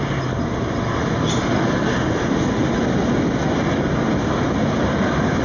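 Freight train cars rolling past, a steady rumble of steel wheels on the rails, while the diesel locomotives' low engine tone fades out about half a second in.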